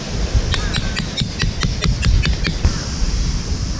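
A brass-headed VASTLAND short peg hammer striking a metal tent peg into the ground: a quick run of about ten sharp strikes at roughly five a second, stopping a little before three seconds in.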